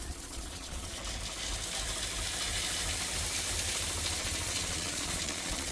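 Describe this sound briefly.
Swaraj 735 FE tractor's three-cylinder diesel engine running steadily with a low, even knocking beat.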